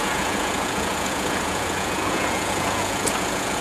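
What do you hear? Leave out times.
Aircraft engines droning steadily overhead: a de Havilland Chipmunk's piston engine and an Agusta Bell Sioux helicopter flying by together.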